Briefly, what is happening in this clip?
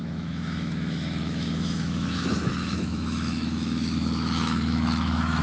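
Reims FA152 Aerobat's four-cylinder Lycoming engine and propeller running, building slowly to take-off power.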